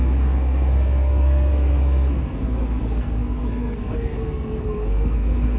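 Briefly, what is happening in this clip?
Inside a Mercedes-Benz OH1830LE bus under way: its OM926 inline-six diesel and ZF Ecomat automatic transmission are running. There is a deep, steady rumble and a whine that rises and falls in pitch as the bus speeds up and slows.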